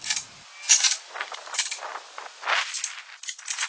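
Small metal screws and hardware clinking and clicking in a hand as a screw is set onto the bit of a cordless drill, about a dozen light, irregular clicks.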